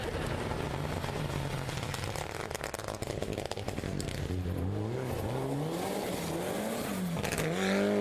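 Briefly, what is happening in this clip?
Rally car accelerating hard on a gravel-and-tarmac stage.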